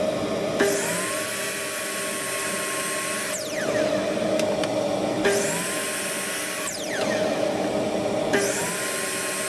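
An electric sliding miter saw (chop saw) is started three times, about half a second in, near the middle, and near the end. Each time its motor whine rises quickly and holds for a couple of seconds while it crosscuts a pine drawer-box part. The first two runs wind down with a falling whine. A steady machine hum runs underneath throughout.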